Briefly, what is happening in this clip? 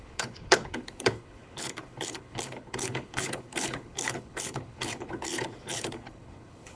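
Ratchet wrench with a 10 mm socket loosening a headlight mounting bolt, its pawl clicking. A few scattered clicks come first.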